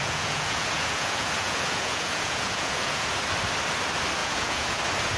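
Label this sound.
rain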